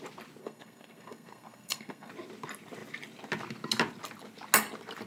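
Close-miked chewing and lip smacking: irregular wet clicks and smacks, with sharper ones about one and a half and four and a half seconds in.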